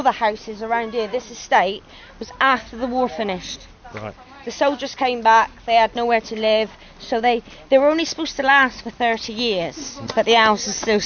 Efford Walk One: By subway talking about building houses - By subway talking about building houses